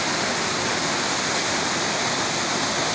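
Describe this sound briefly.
Waterfall pouring over rock ledges into a pool, a steady rush of falling and churning water that holds an even level throughout.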